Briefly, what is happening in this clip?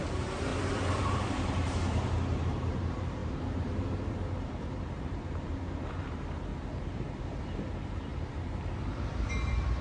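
Diesel freight locomotive approaching at low speed with its engine rumbling.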